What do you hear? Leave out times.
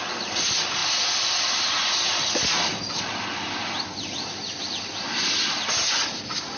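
Fiber laser cutting machine cutting sheet metal: a steady hiss of assist gas jetting from the cutting head, dipping and resuming several times between cuts.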